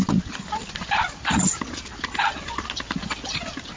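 Handling knocks as the metal body of a Makita electric planer is turned over and set against the work surface: two heavier thuds, about a quarter second and one and a half seconds in, with lighter clicks and clatter between.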